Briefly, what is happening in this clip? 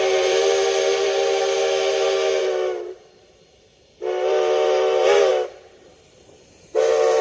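Steam locomotive No. 152's whistle blowing two long blasts, a short one and another long one, the grade-crossing signal.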